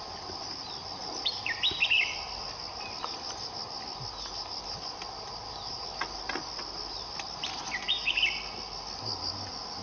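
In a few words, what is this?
insects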